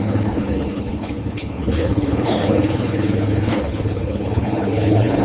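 A motor running steadily with a low, wavering hum, with a few faint clicks near the middle.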